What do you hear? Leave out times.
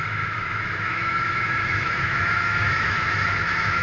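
1997 Ski-Doo MX Z 583 snowmobile's two-stroke twin engine running steadily as it travels along the trail.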